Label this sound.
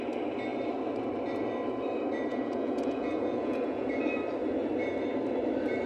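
model train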